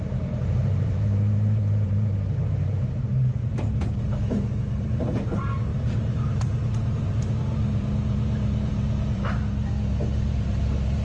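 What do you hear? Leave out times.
The 1985 Mustang's swapped-in 5.0 V8 running at a low idle, its pitch stepping up and down a few times as the car is eased up the ramps onto a flatbed trailer.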